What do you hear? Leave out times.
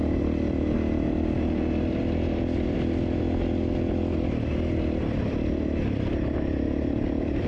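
Honda CRF300L's single-cylinder four-stroke engine running as the bike rides a dirt track, heard from on the bike itself, its pitch shifting a little with the throttle.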